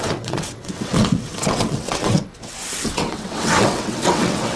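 Cardboard box being opened and a small home greenhouse's wire shelves and black plastic brackets slid out of it: cardboard scraping and rustling, with several clattering knocks of metal and plastic parts.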